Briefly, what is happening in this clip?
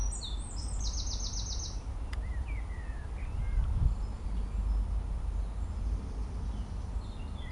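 Songbirds singing, with high rapid trills repeated several times and scattered short chirps between them, over a steady low rumble.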